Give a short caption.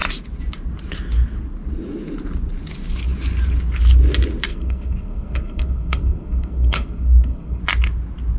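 Small screwdriver tip scraping and picking at a steel Brembo brake caliper hardware clip, cleaning dirt off it: irregular sharp metallic clicks and short scratches.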